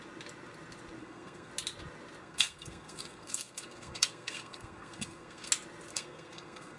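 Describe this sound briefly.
Small objects being handled: scattered clicks and light rattles.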